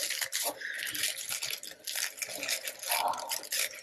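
Tissue-paper wrapping crinkling and rustling under the fingers as a sticker is peeled off it, in quick, irregular crackles.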